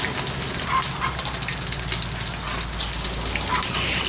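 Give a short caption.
Dry breadcrumbs crunching and rustling as chicken breast pieces are pressed and turned in them by hand, with a steady run of small crackles, a low hum, and a few faint bird chirps.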